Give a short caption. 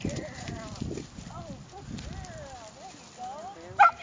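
Sheep bleating repeatedly, with wavering calls overlapping, while they are pushed around the pen by a herding dog.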